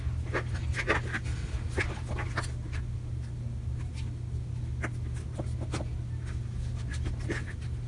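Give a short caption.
Fingers squishing and poking soft slime, giving frequent short sticky clicks and pops, over a steady low hum.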